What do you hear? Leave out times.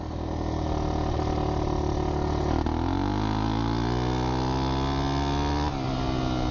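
Suzuki LTZ400 ATV's liquid-cooled 400 cc single-cylinder four-stroke engine running under way. It holds steady.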